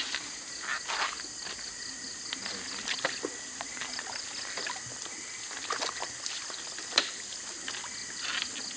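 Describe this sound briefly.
A steady chorus of night insects with a fast pulsing trill, over irregular sloshes and splashes of water as someone wades a shallow creek.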